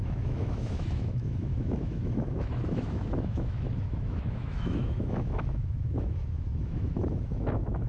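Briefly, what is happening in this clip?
Strong wind buffeting the microphone in a constant low rumble, over surf breaking and splashing irregularly against a rocky shore.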